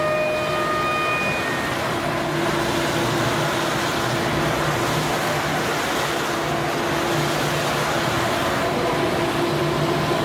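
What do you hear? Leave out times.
Snack food extrusion line machinery running steadily: a continuous mechanical hum and hiss with steady low tones.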